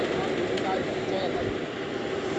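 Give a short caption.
Rushing wind noise on the microphone, with a motorcycle running slowly underneath.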